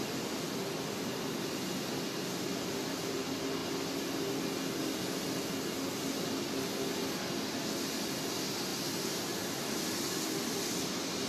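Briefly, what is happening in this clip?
UV roller-coating and curing line for engineered flooring running.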